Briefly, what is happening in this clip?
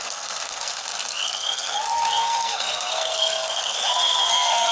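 Studio concert audience applauding.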